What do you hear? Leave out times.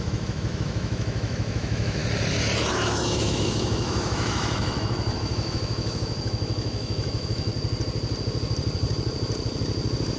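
Motorcycle engine running while riding, with wind noise over the microphone.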